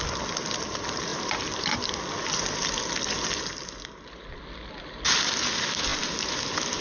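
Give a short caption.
Food sizzling in a hot wok on a camp stove as sausage, garlic and cabbage are stir-fried.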